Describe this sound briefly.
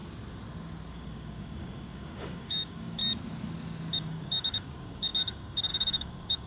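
Handheld metal-detecting pinpointer probing a dug hole: a single high-pitched beep in short pulses.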